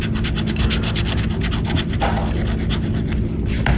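Plastic scratcher tool scraping the coating off a scratch-off lottery ticket in quick, short strokes, faint. One sharp click comes just before the end.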